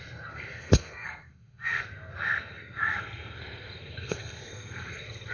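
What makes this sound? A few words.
bird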